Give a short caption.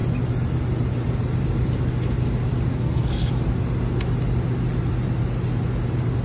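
A steady low machine hum.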